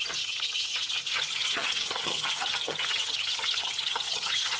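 Boiled potatoes frying in hot ghee and refined oil in a wok: a steady sizzle with fine crackling.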